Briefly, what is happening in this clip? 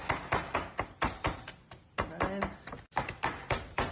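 Hands patting breadcrumbs and sliced almonds onto a flattened beef escalope in a tray.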